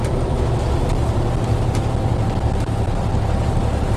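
Steady low rumble inside a truck cab: engine and road drone heard from the seat, with a couple of faint ticks.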